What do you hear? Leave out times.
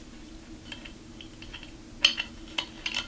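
Small metal clinks and taps of M5 bolts, nuts and a nut driver against an anodised aluminium CNC plate as nut blocks are loosely fastened on, scattered irregularly with a few sharper clicks.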